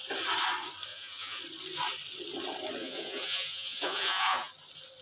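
Fried chicken pieces sizzling in sauce in a frying pan, with a spatula stirring and scraping through them in irregular strokes over a steady hiss.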